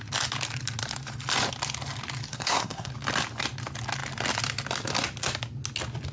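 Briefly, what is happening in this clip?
Foil wrapper of a Panini Mosaic football card cello pack being torn open and crumpled by hand, a run of irregular crinkling crackles.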